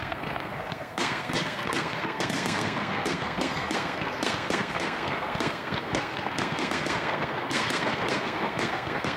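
Fireworks display: aerial shells bursting in rapid succession, a dense, unbroken barrage of bangs and crackling.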